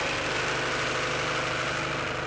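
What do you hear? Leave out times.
Pressure washer running steadily, its motor hum under the hiss of the high-pressure spray blasting mud off an old Honda Fourtrax 250 four-wheeler. The tone shifts slightly a few times.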